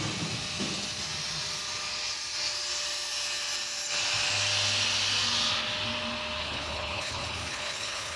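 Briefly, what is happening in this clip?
Electric angle grinder running with a steady whine while grinding against a motorcycle's steel frame.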